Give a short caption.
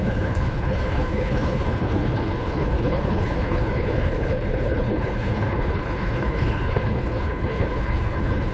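Steady wind rush on a bicycle-mounted action camera's microphone while riding along a road, with a constant hum from the bike's rolling tyres underneath.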